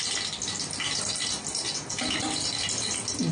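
Hot cooking oil in a kadhai sizzling and crackling steadily around frying green chillies and curry leaves. The gas is off and the oil is frying on its own stored heat.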